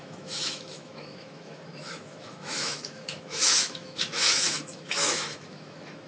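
A person slurping spicy instant noodles in a run of short sucking slurps and breaths, with a sharp click near the end.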